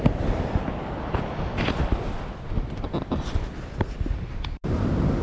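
Wind noise on the microphone over beach surf, with a few light knocks and clicks. The sound drops out abruptly for an instant about four and a half seconds in.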